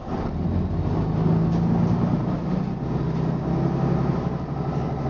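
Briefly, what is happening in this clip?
Scania diesel engine of an MCW Metro-Scania single-deck bus, heard from inside the saloon while the bus is under way.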